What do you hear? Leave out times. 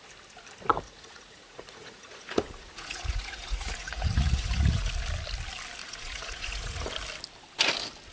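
Water trickling steadily, with scrapes and sharp knocks from a trowel working wet mortar and stones being set down, and a few low thuds.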